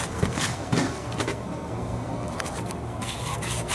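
Handling noise: scattered clicks, knocks and scrapes of a plastic drive housing and the handheld camera being moved about on a counter, the sharpest knock about a second in, over a steady low hum.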